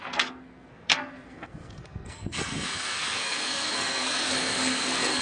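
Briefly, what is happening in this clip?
Power drill with a step bit boring through the steel wall of a tractor loader bucket. A few short squeezes of the trigger first.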